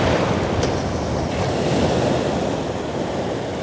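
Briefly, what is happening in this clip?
Ocean surf washing onto a beach, a steady rushing noise that slowly eases, with some wind on the microphone.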